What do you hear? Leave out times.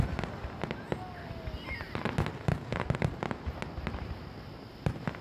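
Aerial fireworks shells bursting.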